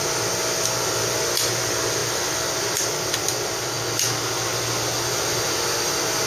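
Steady fan-like hum of lab ventilation or equipment, with about half a dozen short, sharp clicks scattered through it.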